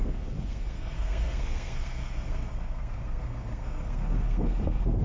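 Engine and road noise heard inside a moving vehicle's cabin: a steady low rumble.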